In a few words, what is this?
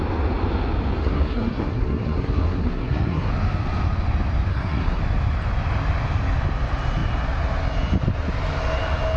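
jet engine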